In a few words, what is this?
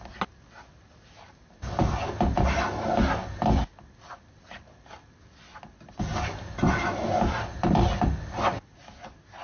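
wooden spoon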